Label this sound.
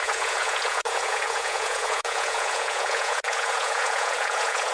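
boiling stew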